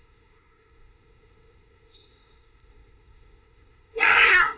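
Puma (mountain lion) giving one short, meow-like call about four seconds in, lasting about half a second and falling in pitch.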